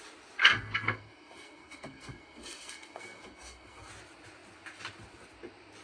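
Workshop handling noises: a clunk about half a second in, then scattered light clicks and rustles as parts are moved about on a workbench.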